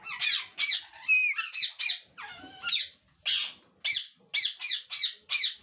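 Alexandrine parakeets giving a quick series of loud, harsh squawking calls, about a dozen in all, a few of them wavering up and down in pitch.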